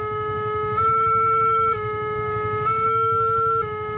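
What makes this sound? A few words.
level crossing alarm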